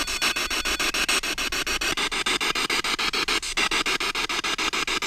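Ghost-hunting spirit box, a radio sweeping rapidly through stations, hissing with static that is chopped into even bursts about ten times a second as it scans.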